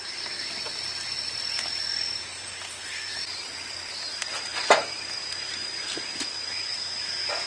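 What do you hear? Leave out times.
Small campfire of wood and dry chestnut burrs burning.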